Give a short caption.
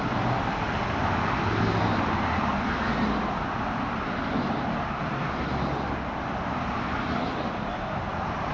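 Road noise from a motorcade of cars driving past.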